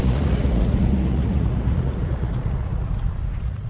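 A car passing along a snow-covered street, its low rumble easing off toward the end, with wind buffeting the microphone.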